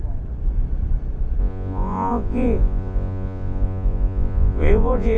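Steady low rumble of wind and a two-wheeler's motor while riding along a road, with short spells of a voice about one and a half seconds in and again near the end.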